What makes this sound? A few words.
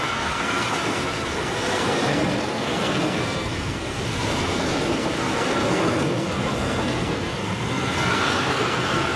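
freight train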